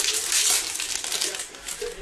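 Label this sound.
card wrapper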